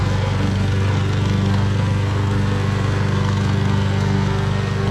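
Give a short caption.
Honda HRN216VKA lawn mower's single-cylinder Honda GCV170 four-stroke engine running steadily while mowing grass with the self-propel drive engaged.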